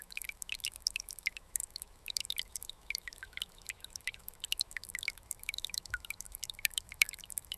Soundscapes > Nature
Tiny Marble Stream Water
Recorded with Zoom H5 in a forest in switzerland
creek, river, stream, Water, waterstream